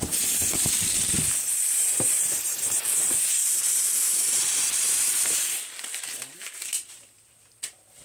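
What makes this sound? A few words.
balloon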